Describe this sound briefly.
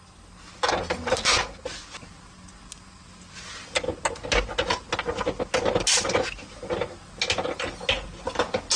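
Hard plastic toy fire truck parts clicking, rattling and snapping together as they are fitted by hand, in three spells of handling with short pauses between.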